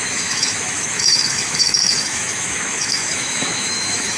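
Night insects chirping: a steady high trill, with louder spells of chirping coming in a few times.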